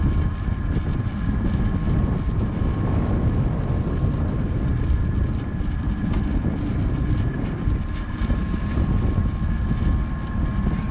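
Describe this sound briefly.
Wind buffeting a GoPro's microphone during a fast downhill bicycle ride, a steady loud rumble with the bike's tyres rolling on the road. A faint steady high whine runs under it.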